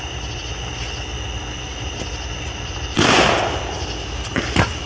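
A firework goes off with one sharp, loud bang about three seconds in, trailing a short hiss, then two smaller pops over a second later. Crickets chirp steadily underneath.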